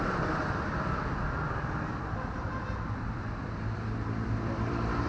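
Steady low rumble with a hum under it, unchanging and without distinct knocks or clicks.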